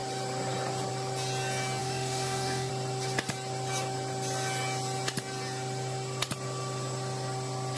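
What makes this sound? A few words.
nail gun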